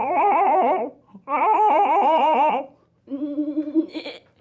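A person's voice imitating a farm animal: four wavering calls with a fast wobble in pitch, the second the longest and loudest.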